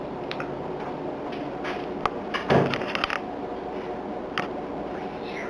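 Maytag refrigerator door being handled and shut: a sharp click a little over two seconds in, then a short clatter of jars and bottles rattling in the door shelves, and one more click about a second later, over a steady background hiss.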